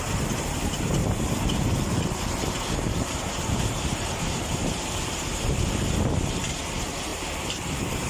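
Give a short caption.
Salt-processing plant conveyor machinery running steadily: belts and motors make a continuous mechanical drone with a faint high whine, and uneven low rumbles come and go.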